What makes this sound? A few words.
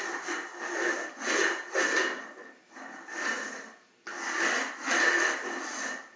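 bowl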